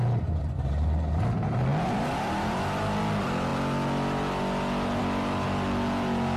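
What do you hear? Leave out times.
A Chevrolet Chevelle muscle car's engine running with a deep note and blipped a few times.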